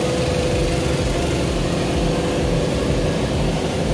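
A steady, unchanging mechanical hum over a hiss, like a small motor running.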